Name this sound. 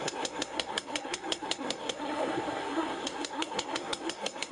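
hammer on anvil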